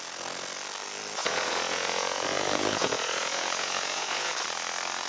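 Laser engraver burning a design into the steel hammer head: a steady buzzing, crackling hiss that starts a moment in after a brief gap and grows a little louder about one and a half seconds in.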